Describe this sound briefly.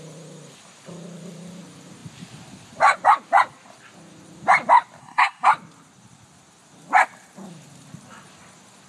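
A dog barking at its own reflection in a car door.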